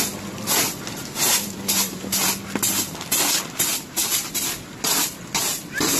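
A bundled-straw hand broom sweeping a woven rug: quick repeated swishing strokes, about two a second.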